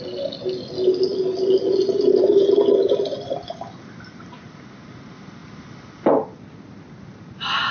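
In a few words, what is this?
liquid pouring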